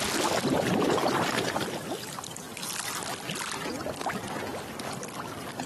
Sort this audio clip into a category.
Sound effects > Natural elements and explosions